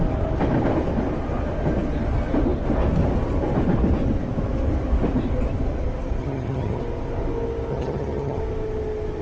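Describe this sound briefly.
A JR 211 series 5000 subseries electric train running, heard from inside the car: steady rolling noise with clicks from the wheels passing over rail joints.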